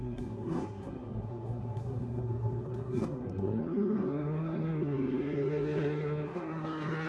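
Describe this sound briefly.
Ford Fusion NASCAR Cup race car's V8 engine revving hard.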